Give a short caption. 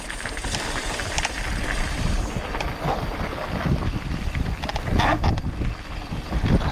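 Mountain bike ridden fast down a dirt trail: wind buffeting the camera's microphone and tyres rolling over the dirt, with scattered knocks and rattles from the bike over rough ground.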